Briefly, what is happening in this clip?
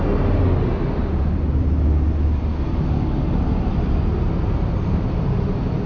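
Downtown street traffic: a steady rumble of car engines and tyres.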